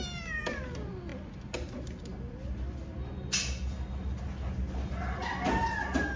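Cat yowling while mating: a long drawn-out call that falls in pitch at the start, another held call that drops off about five and a half seconds in, and a third beginning right at the end.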